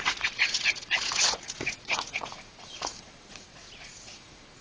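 Dog making a quick run of short, faint, high-pitched sounds, several a second, that stop about three seconds in.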